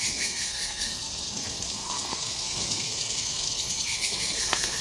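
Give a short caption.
Steady high-pitched chirring of night insects such as crickets, with a few sharp clicks.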